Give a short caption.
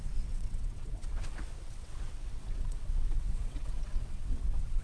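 Steady low rumble of wind and water against a fishing boat on open water, with a few brief mumbled words and scattered clicks and knocks.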